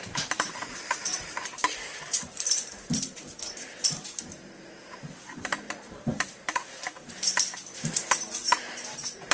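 A dog moving about, its collar tags jingling in quick, irregular clinks.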